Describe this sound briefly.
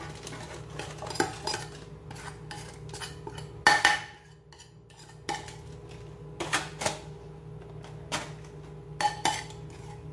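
A spoon clinking and scraping against a ceramic bowl in irregular knocks while a tempe and grated-coconut mixture is spooned into a foil-lined bowl.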